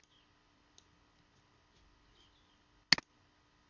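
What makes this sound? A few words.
computer mouse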